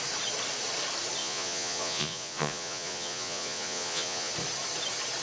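Hot degreaser solution in a steel drum churning and bubbling steadily as compressed air is blown through it to agitate the bath, like a big old stew pot going. Two short knocks come about two seconds in.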